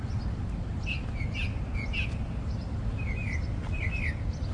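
Small birds chirping: short, quick chirps in little clusters about once a second, over a steady low background rumble.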